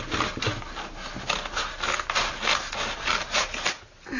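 Scissors snipping through a kraft paper mailer envelope: a quick, irregular run of cuts with the paper crinkling, ending in a sharp snip shortly before the end.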